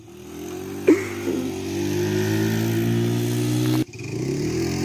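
Four-wheeler ATV engine running as the quad drives across the grass, growing louder over the first two seconds as it accelerates and then holding steady. About four seconds in the sound cuts off abruptly, then comes back with the revs rising.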